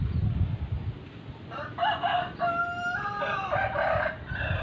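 A rooster crowing once: a long call that starts about two seconds in and runs for about three seconds.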